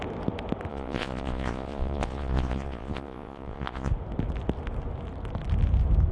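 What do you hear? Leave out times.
Boeing 787 Dreamliner's Rolls-Royce Trent 1000 engines at take-off thrust as the jet rolls and lifts off.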